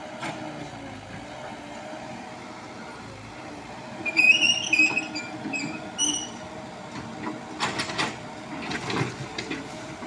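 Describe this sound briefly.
Komatsu PC78US mini excavator's diesel engine running steadily as it digs, with repeated sharp knocks and clanks of the bucket striking soil and rock.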